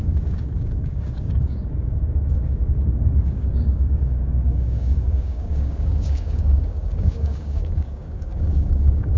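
Steady low rumble of engine and road noise inside the cabin of a moving Tata car.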